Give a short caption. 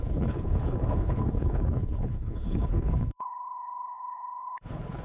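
Motorcycle riding on a dirt track, wind buffeting a helmet-mounted microphone over the low engine note.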